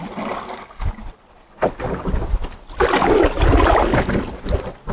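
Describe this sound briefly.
Canoe paddle strokes.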